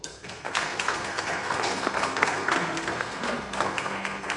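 Congregation applauding: a dense patter of many people clapping that starts abruptly a fraction of a second in and keeps up at a steady level.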